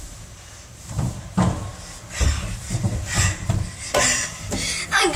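Irregular low knocks and rubbing of someone clambering through a plastic playground play structure while holding the camera, with a sharper knock about four seconds in.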